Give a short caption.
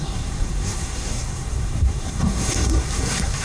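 Fishing reel clicking rapidly as a zander that has just struck is played.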